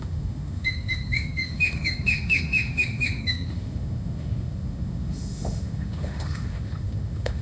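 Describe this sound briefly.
Birds calling.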